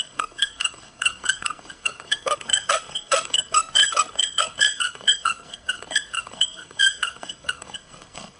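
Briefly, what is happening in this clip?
Bow drill.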